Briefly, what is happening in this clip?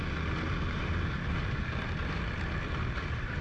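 Snowmobile engine running steadily under way, with wind rushing over the microphone.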